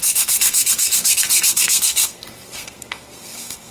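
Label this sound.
sandpaper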